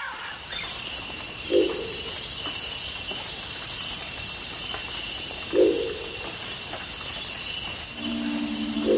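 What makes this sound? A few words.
splash, insects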